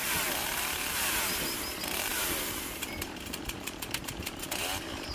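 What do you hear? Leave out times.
Two-stroke chainsaw running at high revs, its engine pitch wavering up and down as it works.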